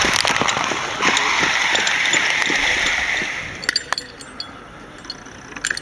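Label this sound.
fire hose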